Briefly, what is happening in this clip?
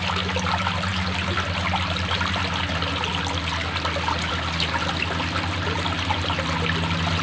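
A small brook trickling and splashing steadily over stones and a low cascade, with a steady low hum underneath.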